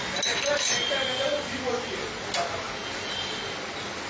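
A few short metallic clinks, as of a refrigerant pressure gauge and its brass fitting being handled. The clinks fall in the first second and once more past the middle, with faint voices in the background.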